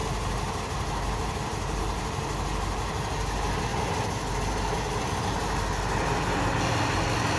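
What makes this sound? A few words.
truck engine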